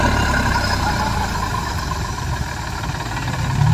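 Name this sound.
tractor engine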